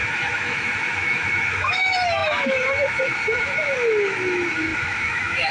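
School bus engine idling, a steady hum; about two seconds in, a small child's high voice gives two long, falling, drawn-out calls.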